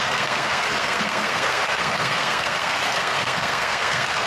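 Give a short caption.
H0-scale model passenger coaches rolling past on model track: a steady rattle of small metal wheels on the rails, full of fine clicks.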